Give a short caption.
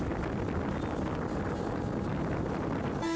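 Steady road and wind noise heard from inside a moving bus.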